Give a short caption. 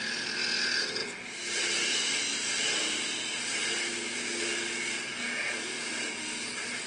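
Wood lathe running with a steady hum while a hand-held turning tool cuts the spinning wooden handle, a shaving, cutting noise that comes and goes in passes, with several short breaks as the tool is lifted.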